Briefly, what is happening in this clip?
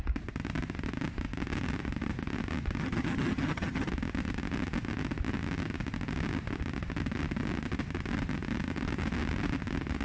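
Aerial firework shells bursting in rapid, overlapping succession with crackling.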